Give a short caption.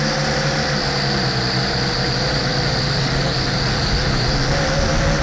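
Motor and propeller of a small model aircraft running steadily, heard up close from an onboard camera.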